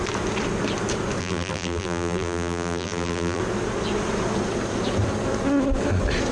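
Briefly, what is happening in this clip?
Honeybee colony buzzing steadily around an opened hive, with scattered sharp clicks and a few low knocks as frames are handled.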